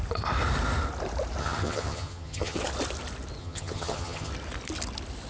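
Small waves lapping against a riverbank under a low wind rumble, with scattered faint clicks.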